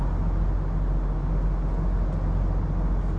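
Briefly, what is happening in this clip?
Semi-truck diesel engine idling steadily.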